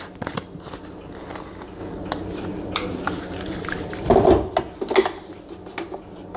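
A plastic single-serve blender cup being handled: the blade lid is screwed on with small clicks and taps, then the cup is turned over and fitted onto the motor base, with a few louder plastic knocks about four seconds in and again a second later.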